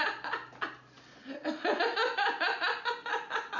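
A person laughing hard in two long bursts of rapid, high-pitched 'ha' sounds, with a short break just over half a second in.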